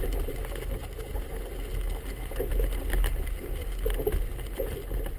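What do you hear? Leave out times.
Wind buffeting the camera and choppy water slapping against the hull of a moored motorboat, heard muffled.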